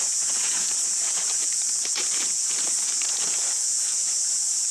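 Rustling and soft clicks of gear being pulled from a backpack and a dog moving on dry leaf litter, with one sharp click about two seconds in, over a steady high-pitched insect chorus.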